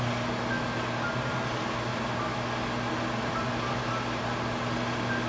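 Microwave oven running: a steady low hum with a fainter hum above it and a light hiss.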